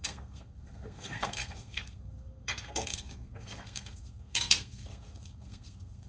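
Metal clinks and scrapes of a wrench working the 12 mm bolts of a Yamaha Warrior ATV's front brake caliper. The clicks come short and irregular, with the sharpest clink about four and a half seconds in.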